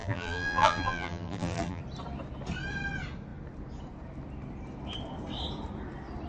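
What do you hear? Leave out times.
House crows cawing.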